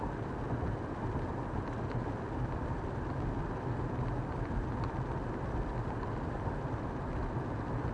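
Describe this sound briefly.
Steady road noise of a car being driven: engine and tyres running evenly, with no distinct events.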